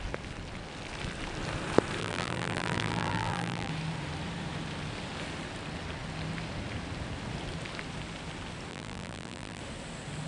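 Steady rain falling and hissing, heard from a bicycle riding on a wet road, with drops striking the camera. A single sharp click comes about one and a half seconds in.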